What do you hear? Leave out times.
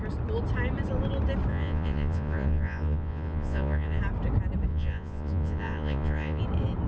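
A woman talking over the steady low rumble of road and engine noise inside a moving car's cabin.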